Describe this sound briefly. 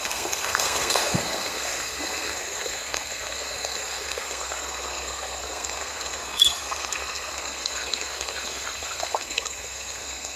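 River water faintly trickling and lapping against a kayak's hull as it moves downstream. A few sharp knocks break in.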